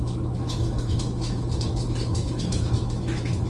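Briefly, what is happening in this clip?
Biocube 32 reef aquarium running: water trickling and bubbling in many small irregular splashes over a steady low pump hum.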